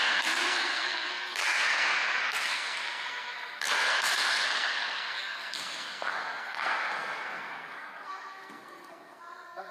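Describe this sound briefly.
Rallies of paleta cuir (Basque pelota with a leather ball and wooden bats): sharp cracks of the ball off the paletas and the court walls, each ringing out in the big hall's echo.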